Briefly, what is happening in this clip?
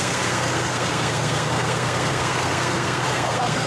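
A vehicle engine running steadily with a deep, even hum, heard from on board the moving vehicle.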